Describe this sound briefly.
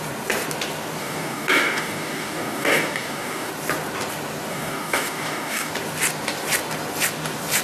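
Hands shaping a ball of lupin-flour bread dough on a silicone baking mat: irregular sharp slaps and pats of dough and palms against the mat.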